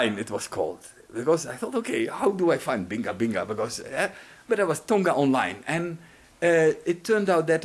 Office of Rosa Luxemburg Foundation, Johannesburg, South Africa - Jos Martens no wires to Binga, but….
Jos describes the remoteness of Binga, it's non-connection to the rest of the country while he worked there; but things have moved on...
The entire interview with Jos Martens is archived here:
Randburg, South Africa, 28 April 2010